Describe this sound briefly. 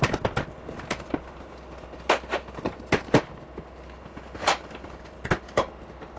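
Irregular clicks, knocks and rustling of hands handling things in a Tesla Model X's front trunk: luggage bags being lifted out and the plastic frunk tub and trim being worked on.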